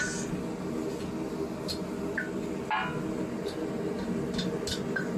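A few light hand-hammer taps on a red-hot round steel bar over the anvil horn as it is bent into a curve, each with a short metallic ring, the loudest about three seconds in. A gas forge burner runs steadily underneath.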